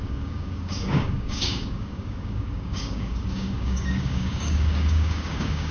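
Interior of a Bucur V2A-T tram at a stop: the doors open with clunks and short hisses of air about half a second in, over the steady low hum of the tram's electrical equipment, which swells later on.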